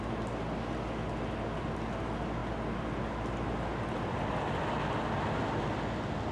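GE ES44AC locomotives' diesel engines running at low throttle as a slow-moving stack train approaches, a steady low rumble that grows louder about four seconds in.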